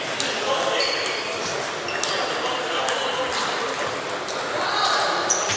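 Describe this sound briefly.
Table tennis ball hits, many quick sharp clicks and short high pings of the ball on table and bats, in a large echoing hall over a steady murmur of voices.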